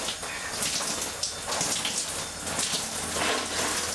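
Shower running, water spraying and splashing irregularly over a man's head and hands as he rinses his hair.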